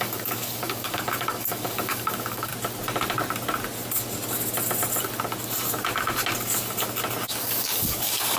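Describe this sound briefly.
Epoxy resin being stirred with a stir stick in a plastic cup: rapid, irregular scraping and tapping against the cup walls.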